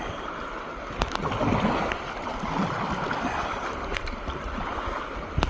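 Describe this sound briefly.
Rushing whitewater of a river rapid splashing around a kayak, with frequent irregular knocks and slaps of water against the boat.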